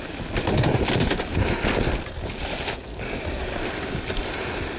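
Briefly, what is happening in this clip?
Dirt bike coasting downhill on a dirt trail, its overheating engine not driving it: a rolling rumble of tyres on dirt with rattles and knocks from the bike over bumps.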